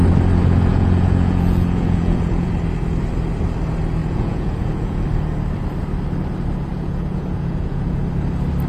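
Old Yamaha Vixion's single-cylinder four-stroke engine running at a steady pace under load on a long uphill climb, a steady low engine note with road noise.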